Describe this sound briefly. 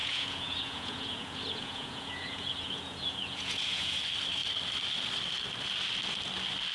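Feet and a dog's paws rustling and crunching through dry fallen leaves and grass.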